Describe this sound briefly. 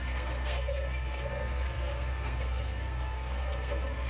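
Tractor-drawn disc harrow working through plowed clods: the steel disc blades cut and scrape the soil and the frame clatters irregularly over the tractor engine's steady running.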